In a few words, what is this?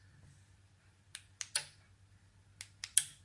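relay board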